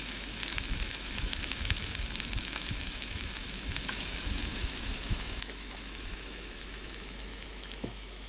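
Sausages and sliced onion frying in a pan on a portable gas canister stove: a steady sizzle with small crackles and pops. The sizzle drops away about five seconds in and fades lower toward the end.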